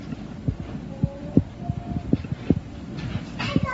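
A girl's voice playing very faintly through laptop speakers, mostly lost under scattered soft low thumps; the playback volume is too low.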